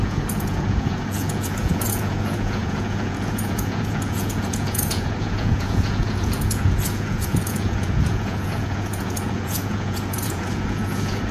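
Barber's scissors snipping hair in short, irregular runs of crisp metallic clicks, over a steady low background hum.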